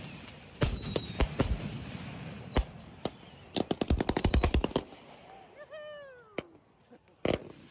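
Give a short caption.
Firework cake firing: shots launch with falling whistles.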